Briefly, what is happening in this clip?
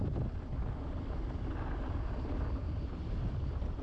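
Steady wind rumble buffeting the microphone of a riding mountain biker's camera, mixed with the bike's rattle and tyre noise on the trail.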